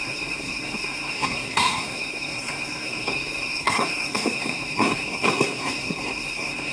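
Screwdriver loosening the terminal clamp screws of a 50-amp 240 V plug: a few light metallic clicks and taps, the loudest about one and a half seconds in, over a steady high-pitched whine.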